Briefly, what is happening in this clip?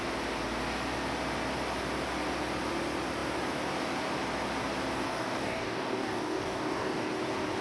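Steady, loud machine engine running.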